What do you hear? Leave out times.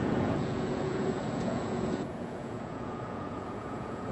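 Steady industrial machinery din of a factory floor.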